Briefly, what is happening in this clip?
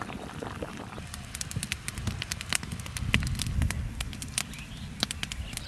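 Spiced gravy with a whole cow head cooking in a large iron karai.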